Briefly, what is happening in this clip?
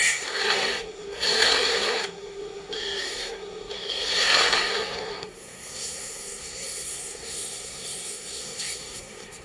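Hand turning tool cutting a spinning cocobolo stopper on a wood lathe.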